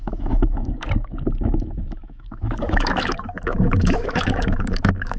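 Water splashing and sloshing right at the camera in a river, with scattered knocks and a louder, busier stretch of splashing from about two and a half seconds in.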